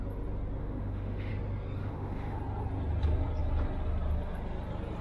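Riverboat engine running at idle: a steady low rumble, swelling a little about three seconds in.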